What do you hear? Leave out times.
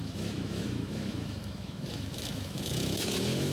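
Kawasaki Brute Force 750 ATV's V-twin engine revving up and down as it spins donuts in dirt.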